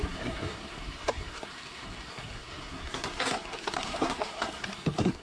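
Rain hissing steadily on the lake and boat. Several sharp knocks and clatters on the boat sound over it as a hooked bass is fought and landed.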